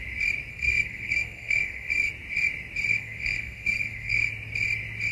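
Crickets chirping: a steady, even chirp repeated about three times a second, used as the sound of an empty, silent room.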